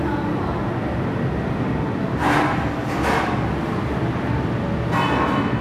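Stainless steel stool pushed across a tiled floor, its metal legs scraping and rumbling steadily, with three short, louder screechy scrapes.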